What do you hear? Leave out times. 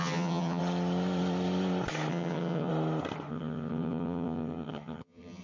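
Rally car engines revving hard through several passes, cut together abruptly. The pitch climbs under acceleration, steps down at gear changes and drops off on braking.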